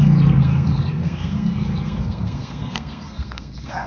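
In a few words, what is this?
birds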